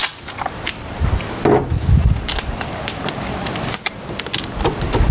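Adhesive tape being pulled off the roll and pressed around a microwave oven, giving repeated sharp ripping cracks and crackles.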